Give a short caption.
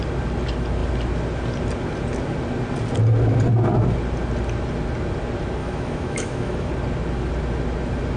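Close-up eating sounds: chewing and biting, with small clicks of chopsticks against bowls, over a steady low hum.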